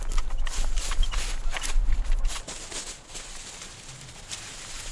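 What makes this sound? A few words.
brush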